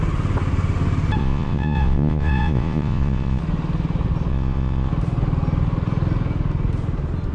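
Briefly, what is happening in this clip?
Motorcycle engine running steadily under way, with wind and road noise.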